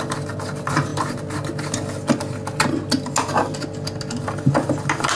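Small screwdriver tightening the screws of a plastic light switch faceplate: irregular light clicks and scrapes of the blade turning in the screw slots.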